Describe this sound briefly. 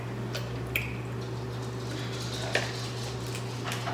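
Scattered short clicks and cracks of crab-leg shells being broken open by hand, over a steady low hum.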